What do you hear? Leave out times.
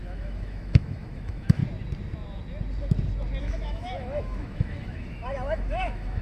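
Players calling and shouting to each other across a football pitch, with several sharp thuds of the ball being kicked.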